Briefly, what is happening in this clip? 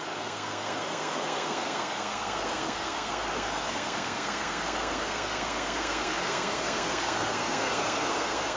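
Ocean surf breaking and washing over a rocky shore: a loud, continuous rush of waves that swells and eases.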